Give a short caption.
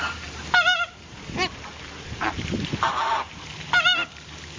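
A flock of American flamingos honking: short goose-like calls, one after another and sometimes overlapping.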